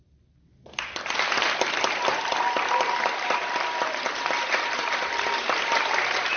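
A second of near silence, then audience applause breaks out and carries on steadily.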